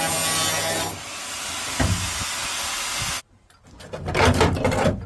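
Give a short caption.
Angle grinder running against the sheet-steel cargo floor pan, grinding through spot welds, with the pitch rising and falling as the disc bites.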